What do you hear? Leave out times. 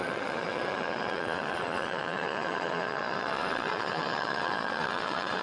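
Small electric RC model vehicles running.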